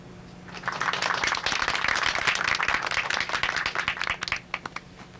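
A group of people applauding: the clapping starts about half a second in, builds quickly, then thins out and stops shortly before the end.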